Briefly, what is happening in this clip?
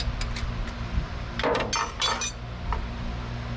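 Hand tools clinking on metal while the distributor hold-down on a small-block Chevy 350 is loosened. A few light clicks come first.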